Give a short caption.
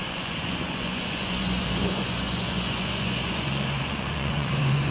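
Diesel train at a station platform.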